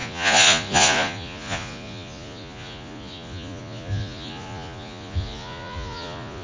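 Two sharp metal clacks about half a second apart, then a smaller click: a Chinese B2 break-barrel air rifle being handled and shut at the breech after its breech seal was replaced.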